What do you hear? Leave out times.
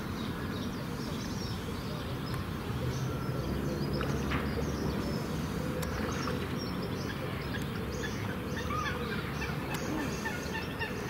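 Outdoor bird chorus over a steady low background rumble: many small birds chirp throughout, and waterfowl call among them.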